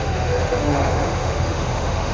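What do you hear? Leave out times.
A parked coach bus's diesel engine idling steadily, heard from inside the passenger cabin, with a few short knocks.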